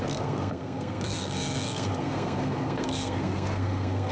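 Boat motor running steadily with a low hum, with water hissing and splashing along the hull in short washes.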